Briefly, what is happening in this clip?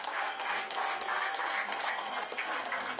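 Audience applauding.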